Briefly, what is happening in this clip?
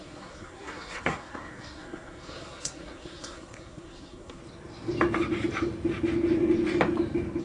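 Kitchen knife cutting raw chicken gizzards on a bamboo cutting board, with scattered light knocks of the blade on the wood.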